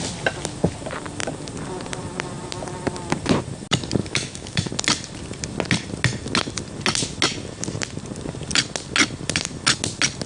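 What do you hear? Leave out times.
Small campfire of sticks crackling, with frequent sharp, irregular pops at uneven spacing.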